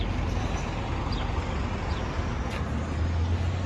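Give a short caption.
Outdoor street ambience: a steady low rumble of road traffic, with short, high bird chirps now and then.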